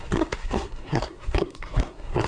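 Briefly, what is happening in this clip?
Crushed ice being bitten and chewed close to the microphone.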